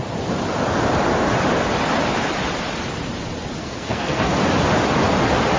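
Steady rushing noise with no distinct sounds in it, swelling and easing slightly in level.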